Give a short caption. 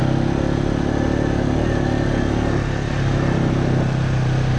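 ATV's single-cylinder four-stroke engine running steadily as it rides a dirt trail, its pitch rising and falling slightly with the throttle.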